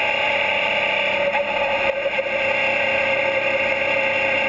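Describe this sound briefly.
The 645 cc V-twin engine of a 2012 Suzuki DL650 V-Strom motorcycle running at a steady cruise, heard close up from its engine guard over constant wind and road rush. Its pitch drifts slowly and gently lower.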